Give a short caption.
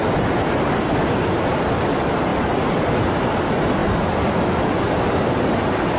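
Large alpine waterfall and the white-water mountain river below it: a loud, steady rush of falling and churning water.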